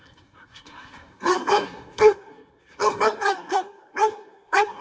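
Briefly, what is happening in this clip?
A dog barking over and over in quick runs of several sharp barks, with short pauses between the runs.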